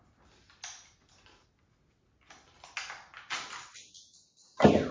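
Handling noise from a Milwaukee Fuel 2904-22 cordless drill and its battery pack: a few light plastic clicks and knocks, then a louder thump near the end.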